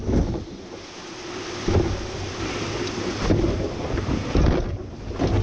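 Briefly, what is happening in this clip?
A canoe being hauled overland by a rope through long grass and brush: the hull swishes and scrapes over the vegetation, with branches brushing along its sides in irregular louder surges.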